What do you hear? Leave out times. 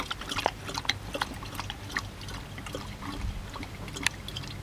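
Dog lapping water from a plastic watering can, muzzle in the filler opening: a fast, uneven run of wet laps and clicks.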